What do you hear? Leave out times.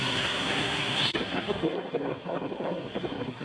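Busy street traffic of motorbikes and cars.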